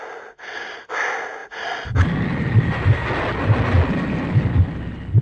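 Five quick, heavy breaths, about two a second. Then, a little before halfway, a slow heartbeat begins, beating in lub-dub pairs about once a second over a steady rushing noise.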